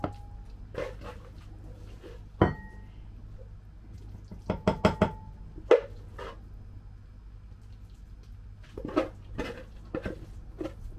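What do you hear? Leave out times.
Metal spoon knocking and scraping against a cooking pot and ceramic bowls as rice is dished out.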